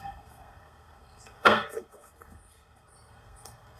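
Oracle cards being handled and laid out on a tabletop: one short card slap or slide about two seconds in, with faint clicks and rustles around it.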